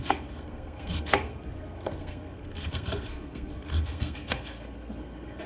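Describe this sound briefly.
Kitchen knife slicing a wedge of green cabbage on a plastic cutting board.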